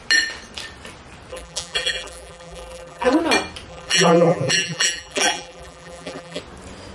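Metal spoon and chopsticks clinking and scraping against ceramic dishes, with about a dozen sharp clinks spread through. A person's voice is heard briefly in the middle.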